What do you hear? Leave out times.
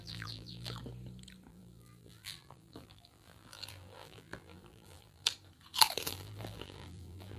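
Close-up crunching and chewing of lotek, Javanese vegetables in peanut sauce served with krupuk crackers. Sharp crunches come at uneven intervals.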